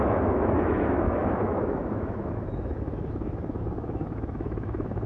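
Military jets flying past in formation: a rush of jet engine noise that fades about two seconds in, leaving a quieter low rumble.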